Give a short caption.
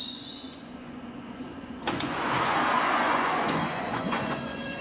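London Underground train in the station.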